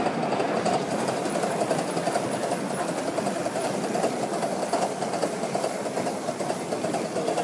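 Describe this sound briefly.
Gauge 1 live steam model locomotive running on its track with a rapid, steady mechanical beat.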